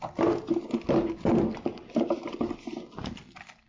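Cardboard gift box and packaging being handled, with knocks and rubbing, together with a short steady whining tone that comes and goes about four times.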